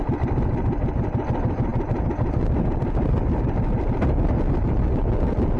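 Small fishing boat's engine running steadily, loud and close.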